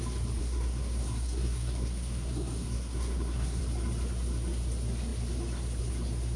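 Steady low hum of fish-room equipment running, even and unchanging throughout.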